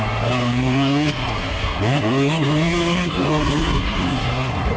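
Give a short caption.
Yamaha YZ125 two-stroke single-cylinder motocross engine, ridden hard.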